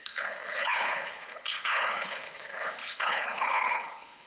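English bulldog puppy giving three drawn-out barks, each about a second long.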